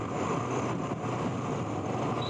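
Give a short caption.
Steady road and engine noise from inside a moving vehicle on a highway.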